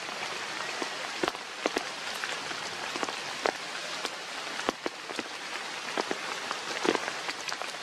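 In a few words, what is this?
rain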